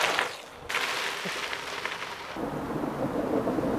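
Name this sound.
bicycle tyres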